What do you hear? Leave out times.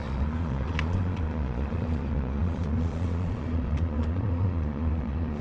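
A steady low mechanical drone, with scattered light clicks and rustles from gloved hands handling wires and plug-in connectors on an HVAC control board.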